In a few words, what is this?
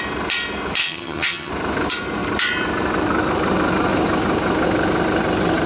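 hammer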